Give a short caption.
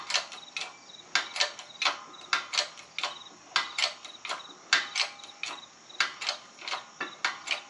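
Repeated sharp metal clicks from tools working a press to push the wheel hub into a newly installed wheel bearing.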